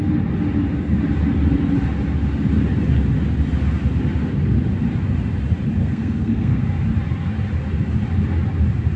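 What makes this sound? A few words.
rumble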